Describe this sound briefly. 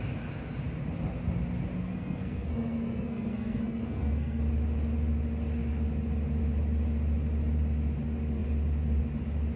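Hong Kong Light Rail Phase III car running along the track: a steady rumble with a constant two-note electrical hum.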